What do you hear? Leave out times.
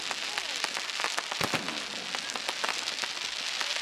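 Fireworks crackling: a dense, rain-like patter of small pops from glittering crackle stars.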